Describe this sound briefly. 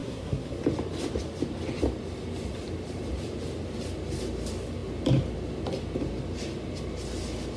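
A towel rubbing over a wet plastic conditioner bottle as it is dried by hand, with scattered light taps and clicks of the bottle being handled.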